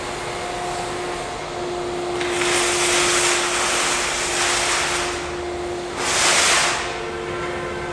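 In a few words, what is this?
handling noise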